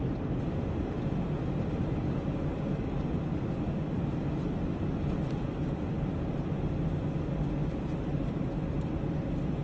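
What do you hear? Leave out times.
Airbus A321-200 jet engines at takeoff thrust, heard from inside the cabin over the wing, with the steady low rumble of the takeoff roll down the runway and a faint steady hum.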